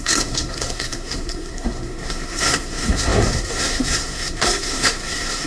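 A cardboard box and its plastic wrapping being handled and opened: rustling and scraping with scattered clicks, and one sharp knock a little more than a second before the end.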